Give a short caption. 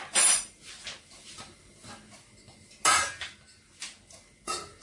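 Scattered metallic clinks and knocks of a utensil against a stainless steel cooking pot.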